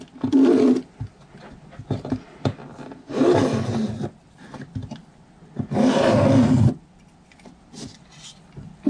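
A pen dragged along canvas fabric, tracing around a wooden frame: three scratchy strokes about a second long each with gaps between, then a louder, shorter rub or scrape near the end.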